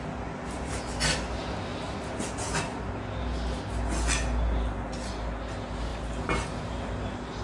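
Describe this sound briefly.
Cleaver slicing raw pork on a wooden chopping board.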